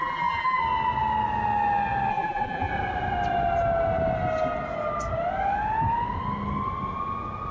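Emergency vehicle siren wailing: a single tone slides slowly down for about six seconds, then sweeps quickly back up.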